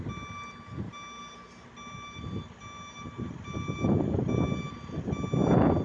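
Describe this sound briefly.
Mobile crane's motion warning beeper sounding a steady, evenly repeated high beep over a low engine hum while it lifts.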